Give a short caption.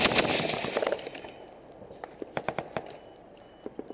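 Firefight with automatic gunfire.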